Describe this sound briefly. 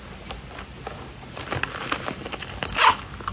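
Hands opening and handling small plastic containers of lip gloss, glitter and sequins over a bowl of slime. Scattered sharp clicks with crinkling and crunching.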